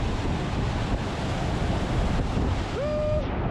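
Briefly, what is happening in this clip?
Waterfall crashing into a rock pool, a loud steady rush and splash of water right at the microphone.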